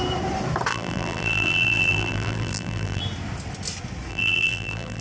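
A small fish being scaled by hand against an upright boti blade, giving a few sharp scrapes and clicks over a steady low traffic and market rumble. Three short high-pitched tones sound briefly: near the start, about one and a half seconds in, and near the end.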